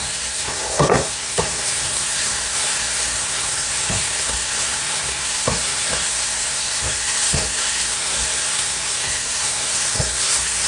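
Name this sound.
frying vegetables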